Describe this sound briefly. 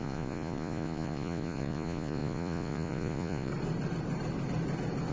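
YDM4 diesel locomotive engine running steadily.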